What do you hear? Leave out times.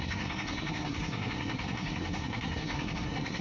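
Diesel engines of a Yanmar SV08 mini excavator and a Yanmar C10R tracked dumper running steadily while the excavator digs and loads soil, with a few light knocks from the bucket and soil.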